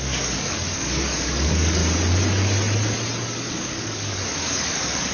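Road traffic in heavy rain: a vehicle's engine swells and then fades as it drives past through standing water, over a steady hiss of rain and water spray.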